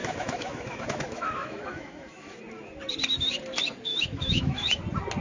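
Domestic pigeon flying and landing, with the clatter of its wing flaps. From about two and a half seconds in, a small bird chirps repeatedly: short high chirps, about three a second.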